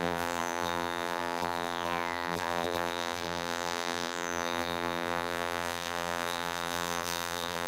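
Steady outdoor background noise with a few bird calls: short high chirps several times, and one longer whistle that falls in pitch about one and a half seconds in.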